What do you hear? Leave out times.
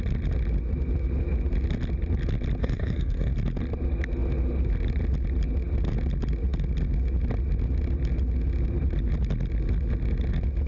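Loud, steady low rumble of wind buffeting the microphone of a camera mounted on a moving road bike.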